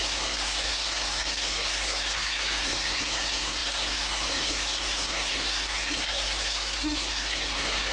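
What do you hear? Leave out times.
A shower running steadily, with water spraying from the shower head and splashing down over a person.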